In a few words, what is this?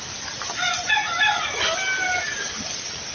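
rooster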